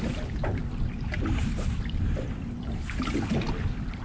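Wind rumbling on the microphone and water lapping against the hull of a small boat, with scattered light knocks and clicks.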